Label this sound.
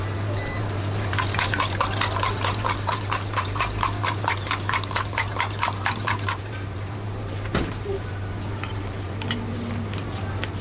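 egg beating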